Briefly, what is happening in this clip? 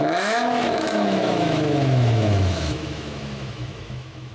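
Nissan 350Z's 3.5-litre V6 through a Buddy Club 2.5-inch cat-back exhaust, revved on the spot from idle. It is blipped a few times with idling between.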